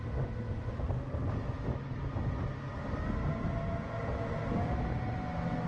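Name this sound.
outboard motor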